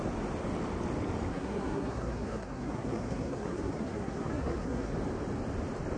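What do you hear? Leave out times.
Steady rush of fast-flowing river water below a spillway.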